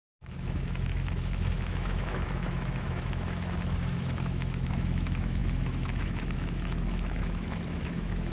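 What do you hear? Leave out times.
Wind rushing and buffeting over the microphone while riding a bicycle, a steady noisy rush with a heavy low rumble.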